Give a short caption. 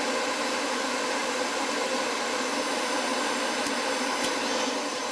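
A blower running: a steady rushing hiss of air with a few faint steady tones in it.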